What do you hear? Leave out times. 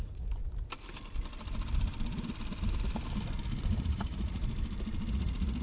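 Small Mercury tiller outboard motor on an inflatable dinghy: wind and lapping water with a few small knocks while the motor is handled.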